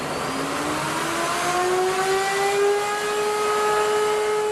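Table-mounted wood router with a roundover bit switched on. Its motor whine rises in pitch over about three seconds as it spins up to full speed, then runs steady.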